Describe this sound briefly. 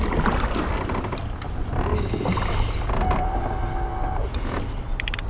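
Water moving around a small fishing boat over a steady low rumble.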